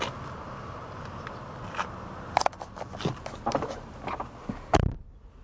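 Handling noises: scattered clicks, scrapes and rustles as someone moves into a car's seat, over a steady outdoor background hum. A single low thump about five seconds in, after which the outside hum drops away and it goes quiet.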